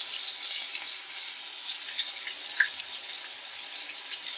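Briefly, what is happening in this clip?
Marinated boneless chicken pieces deep-frying in a pan of hot oil: a steady sizzle with many small crackles and pops.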